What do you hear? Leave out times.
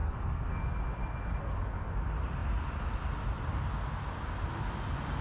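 Wind blowing across the microphone with a steady low rumble, and a few short bird chirps.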